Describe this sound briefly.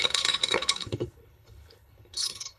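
Ice and a stirrer clinking against a tall drinking glass as an iced chocolate drink is stirred.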